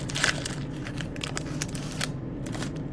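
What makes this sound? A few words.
card pack wrapper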